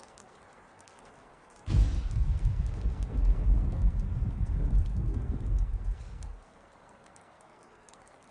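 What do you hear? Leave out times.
Heavy rain falling steadily, with thunder.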